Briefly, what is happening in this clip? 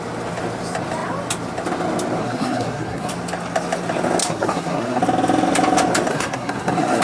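Budd RDC diesel railcar heard from inside its cab while under way: a steady low engine drone with scattered sharp clicks from the running gear and track.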